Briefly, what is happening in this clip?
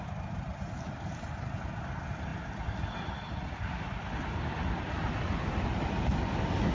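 Tow truck running steadily while its winch slowly hauls a stuck pickup up on a taut cable.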